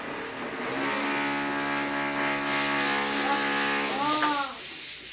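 Electric drill running at a steady pitch for about four seconds, then stopping.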